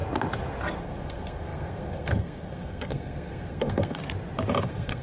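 Scattered clicks and light knocks of hands handling portable radios and pressing their buttons: one about half a second in, one near the middle and a small cluster near the end. Under them is a faint steady hiss.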